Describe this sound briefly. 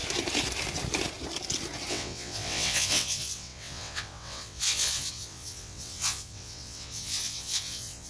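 Small fire of dry twigs and kindling crackling, with scattered sharp pops.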